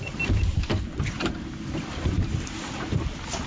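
Wind buffeting the microphone and water slapping a small fishing boat's hull, with irregular knocks and thumps from people moving about the deck and handling gear.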